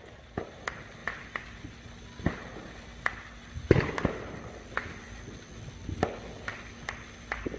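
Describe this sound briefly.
Firecrackers and fireworks going off in scattered sharp pops, a dozen or so at irregular intervals.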